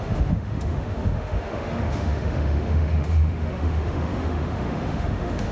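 Loaded airport luggage trolley rolling across the terminal floor: a steady low rumble of its wheels.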